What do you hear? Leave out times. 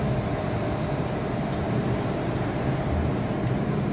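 MTR M-Train electric multiple unit running slowly and coming to a stop, a steady rumble.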